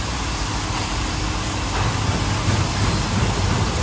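Mark VII SoftWash XT rollover car wash running: a steady low mechanical hum under an even hiss, with no sudden events.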